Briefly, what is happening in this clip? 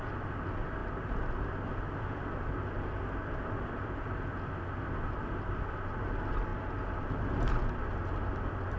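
Car cabin noise while driving at road speed: a steady low engine hum and tyre rumble heard from inside the car.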